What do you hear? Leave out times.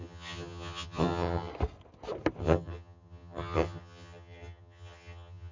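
Hands refitting the truck's plastic air intake duct and engine cover: scattered clicks, knocks and rubbing of plastic and rubber.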